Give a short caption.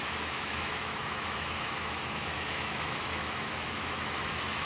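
Diesel engines of County four-wheel-drive tractors running steadily under load as they pull ploughs.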